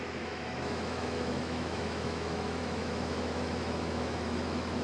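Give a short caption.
Mensch sand bedding truck running steadily, its engine humming while the conveyor throws sand out into the cow stalls.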